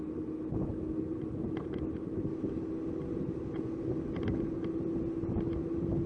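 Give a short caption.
Car engine and road noise heard from inside the cabin, a steady drone whose pitch climbs slowly as the car drives on. Short knocks from bumps in the road come now and then.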